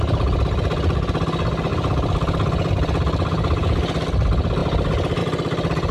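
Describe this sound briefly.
Small outrigger boat's engine running steadily under way, with a rapid, even knocking beat.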